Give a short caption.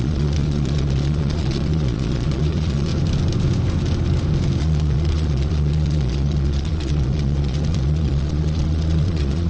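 A car's engine and its tyres on wet asphalt, heard from inside the cabin as a steady low drone.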